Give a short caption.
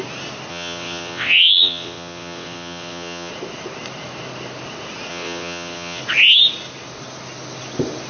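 Woodland insect chorus: a steady high-pitched insect drone.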